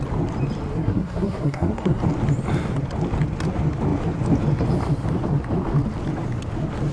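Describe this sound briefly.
Steady wind rumble on an action camera's microphone, mixed with water churning around a moving paddle boat, with a few light ticks.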